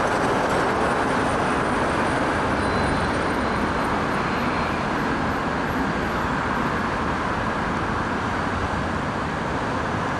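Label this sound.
road traffic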